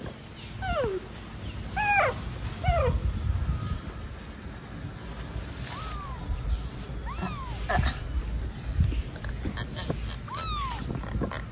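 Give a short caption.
Kittens mewing.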